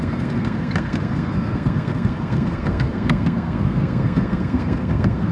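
Coal-fired miniature steam railway train running along its track, heard from the tender: a steady low rumble of the wheels with scattered sharp clicks.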